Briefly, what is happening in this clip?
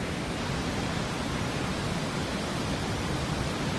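A steady rushing noise.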